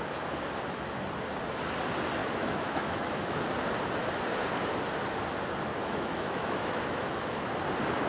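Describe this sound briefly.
Surf breaking on a sandy beach: a steady wash of small waves, swelling and easing slowly.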